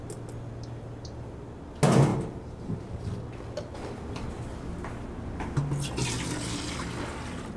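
Water splashing and running at a stainless steel sink while soaked mung beans are handled with a wire strainer, with a loud burst of splashing about two seconds in and a stretch of pouring water in the second half.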